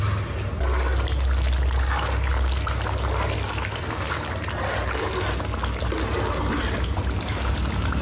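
Thick chicken curry bubbling and sloshing in a metal karahi as a ladle stirs it, with scattered clicks of the ladle against the pan. It gets louder about half a second in.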